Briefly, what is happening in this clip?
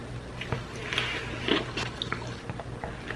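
A man biting into and chewing a small fried chicken sandwich on a soft bun: faint, scattered wet clicks and crackles of chewing, over a steady low hum.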